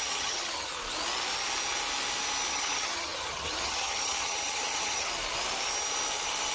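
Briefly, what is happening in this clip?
Wadfow 1,050 W SDS Plus rotary hammer drill running with no load in the hand.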